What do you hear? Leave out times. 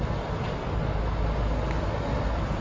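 Outdoor street ambience: a steady low rumble of traffic and wind on the microphone, with faint distant voices coming and going.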